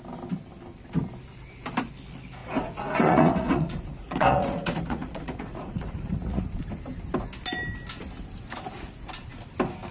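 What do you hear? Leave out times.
Steel rudder-heel bracket (giò gà) clanking and knocking against the propeller shaft tube and timbers as it is worked into place under a wooden boat's hull.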